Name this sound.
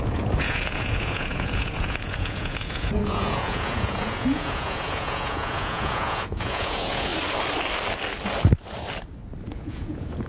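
spray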